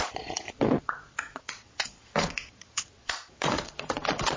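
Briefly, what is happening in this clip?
Irregular clicks, taps and knocks of makeup brushes, compacts and containers being handled and set down on a wooden desk.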